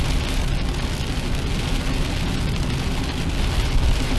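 Steady low rumble of a car driving on a rain-soaked road, heard from inside the cabin, with rain hitting the windshield and the wipers sweeping across it.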